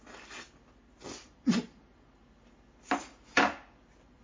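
Close-up mouth sounds of a person eating a big mouthful of fried rice: a handful of short, loud smacking and chewing noises with breathy gulps, the loudest two near the end.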